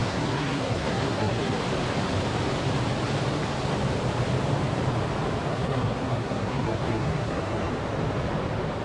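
Small waterfall pouring down a rock face into a pool: a steady, loud rush of falling water.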